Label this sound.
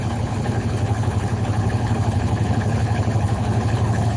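washing machine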